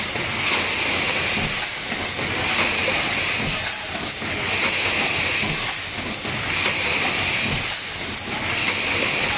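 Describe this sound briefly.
Six-cavity PET stretch blow moulding machine running in production.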